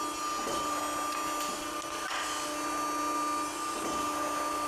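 65-ton CNC hydraulic press brake cycling: steady hum of its running hydraulic pump, with a few light clicks and knocks as the ram and back gauge move.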